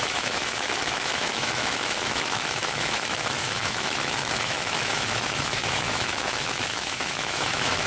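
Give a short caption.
Heavy rain shower falling steadily on a paved path and dense foliage: an even, unbroken hiss of countless drops.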